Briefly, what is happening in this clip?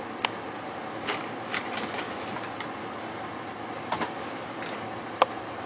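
Small metal collar tags jingling and clinking in scattered bursts as a cat moves about on carpet.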